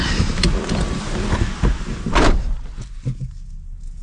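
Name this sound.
car door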